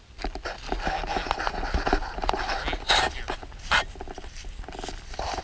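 Handling noise of a small camera carried low over dry fallen leaves: rustling and scuffing with footsteps and a few sharp knocks, starting about half a second in.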